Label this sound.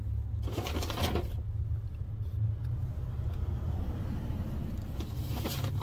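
clothing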